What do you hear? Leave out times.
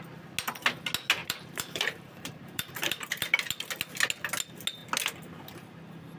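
Steel mason's trowel scraping and tapping on bricks and wet cement mortar while bricks are laid.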